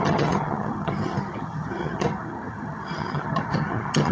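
A handful of sharp plastic clicks and knocks as the pitcher and lid of a Ninja blender are handled and pushed at, the jar not yet locking onto the base.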